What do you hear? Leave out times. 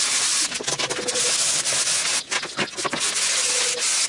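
Hand sanding: irregular strokes of abrasive paper rubbing on a surface, broken by short pauses.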